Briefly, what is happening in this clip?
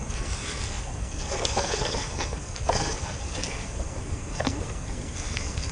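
Steady wind rumble on the microphone.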